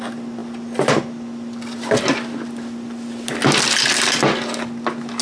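Hard plastic housing parts of a disassembled car jump starter knocking and rattling as they are handled: single knocks about a second and two seconds in, then a longer clatter around the four-second mark as the casing is picked up and turned.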